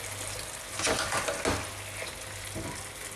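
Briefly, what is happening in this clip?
Chicken and potatoes sizzling in oil in an aluminium pot, stirred with a spoon that scrapes and knocks against the pot.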